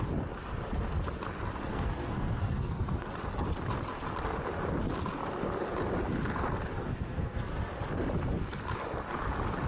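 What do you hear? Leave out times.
Wind rushing over a GoPro's microphone as a mountain bike rolls along a dirt singletrack, with tyre noise on the dirt and scattered small clicks and rattles from the bike.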